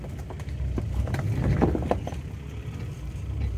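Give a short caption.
Safari game-drive vehicle's engine running at low speed.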